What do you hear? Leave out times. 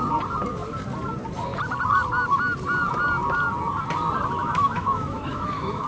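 Many caged zebra doves (perkutut) cooing at once, their short repeated coos overlapping into a continuous chorus at much the same pitch.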